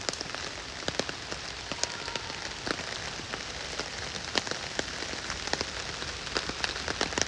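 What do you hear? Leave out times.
Rain pattering on window glass, a dense run of small irregular taps heard from inside a bus.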